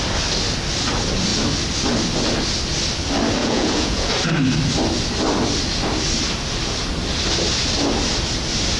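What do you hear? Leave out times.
Whiteboard eraser wiping marker off a whiteboard in repeated scratchy strokes.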